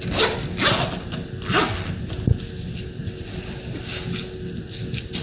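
Zipper of a small fabric pouch being pulled open in a few short strokes, with one sharp click a little before halfway and fainter handling later.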